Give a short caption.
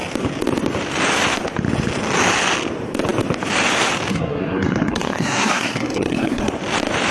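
Hallmark Fireworks Terra Ferma 25-shot barrage firing.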